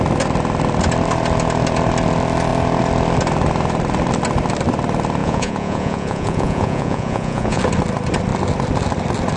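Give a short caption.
1954 BSA D1 Bantam's 125 cc single-cylinder two-stroke engine running steadily with a fast, buzzy firing beat.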